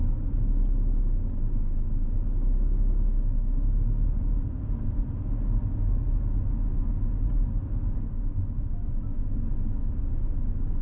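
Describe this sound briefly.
Steady low rumble of a vehicle driving on the road, engine and tyre noise together.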